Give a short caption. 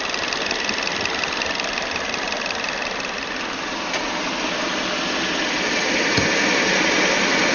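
2022 Hyundai Elantra's engine idling steadily, with a light ticking.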